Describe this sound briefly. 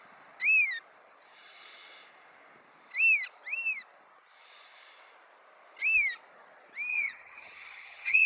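Black oystercatchers giving sharp whistled calls, loud and high, each a short note that rises and falls in pitch.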